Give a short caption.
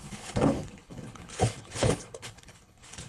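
Paper and plastic packaging rustling, crinkling and tearing as a carry-on suitcase is unwrapped by hand, with a few sharp knocks in between.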